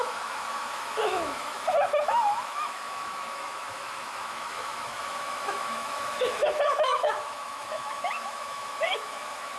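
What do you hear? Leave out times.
A hand-held hair dryer blows steadily with a thin whine.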